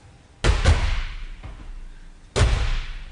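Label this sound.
thud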